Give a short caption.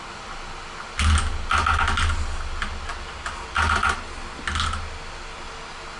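Typing on a computer keyboard.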